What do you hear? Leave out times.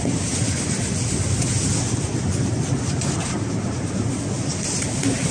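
A hand stroking and rubbing a dog's thick fur close to the microphone: a soft, steady rustling.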